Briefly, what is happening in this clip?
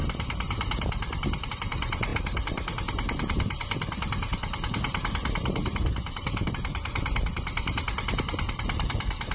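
Mahindra Yuvraj 215 tractor's single-cylinder diesel engine running steadily, close up, with a fast pulsing beat.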